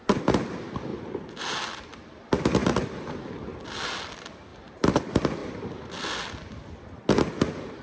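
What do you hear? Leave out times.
Fireworks display.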